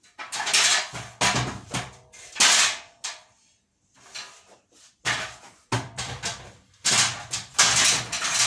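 Aluminium step ladder being lifted, shifted and set down, rattling and scraping against the floor in two spells of clattering with a short lull between them.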